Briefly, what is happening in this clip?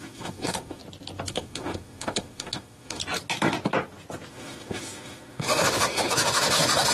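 Quick-grip bar clamps clicking as they are ratcheted tight.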